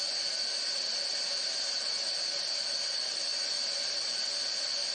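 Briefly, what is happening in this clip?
Steady hiss with a high whistle running through it, typical of pressurised gas flowing through a valve or fill line as the rocket's tank is filled for a cold flow test.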